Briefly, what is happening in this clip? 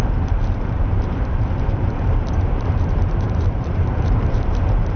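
Steady road noise inside a car cabin at highway speed: tyres and engine giving an even low rumble.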